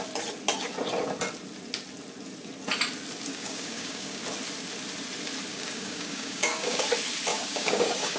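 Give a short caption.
Sliced green chilies and chopped aromatics sizzling in hot oil in a large wok, stir-fried with a metal spatula.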